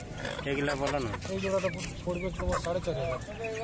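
People talking, with Aseel chickens clucking among the voices.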